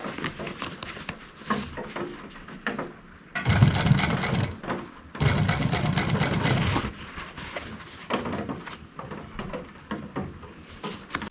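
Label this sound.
sewing machine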